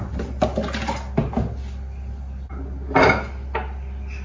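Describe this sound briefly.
Kitchen clatter on a granite countertop: glasses, a glass jar and a milk carton being handled and set down, giving scattered knocks and clinks.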